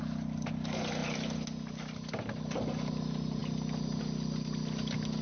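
An engine idling steadily with a low, even hum, with a few sharp knocks from live carp and a landing net being handled over a plastic crate.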